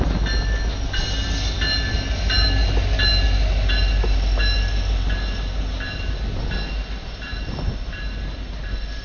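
VIA Rail passenger coaches rolling past behind a Union Pacific diesel locomotive: a steady low rumble of the cars on the rails. Over it a bell rings about twice a second, fading after the middle as the train moves on.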